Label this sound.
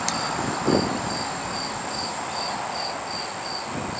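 insects, train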